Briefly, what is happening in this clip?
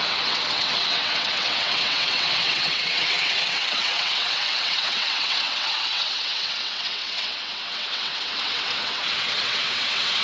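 Electric model trains running past on metal three-rail track: a steady whirring rattle of wheels and motors, with a faint hum underneath.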